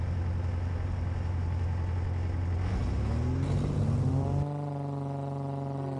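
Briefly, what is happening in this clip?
Jabiru 2200A four-cylinder air-cooled engine of an Avid Flyer MK4 light aircraft running with its propeller turning, heard loud and rough from inside the cockpit.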